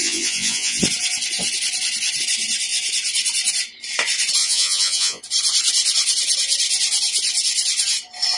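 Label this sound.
sanding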